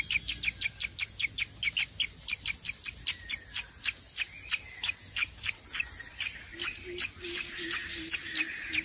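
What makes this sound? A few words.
nestling bird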